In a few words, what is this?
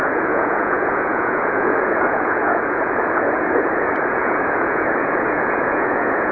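radio static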